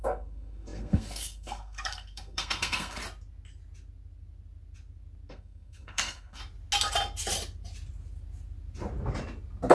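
Small spice jars clinking and rattling against each other as one is taken from a drawer of jars and garlic powder is shaken out of it, with short rasping bursts. The loudest clinks come near the end as the jar is set back among the others.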